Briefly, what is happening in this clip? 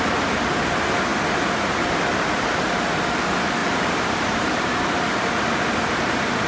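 Conveyor car wash tunnel running: a steady rush of water spray and machinery noise, with a faint steady whine that comes and goes.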